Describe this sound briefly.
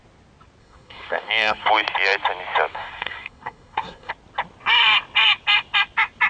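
Ducks quacking in several bursts of fast, repeated short calls, with sparser single quacks between the bursts.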